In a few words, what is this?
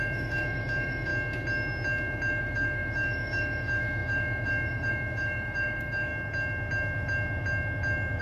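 train horn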